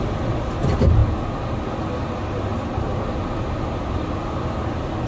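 Yurikamome train, a rubber-tyred automated guideway transit car, running with a steady rumble. A single sharp knock sounds about a second in.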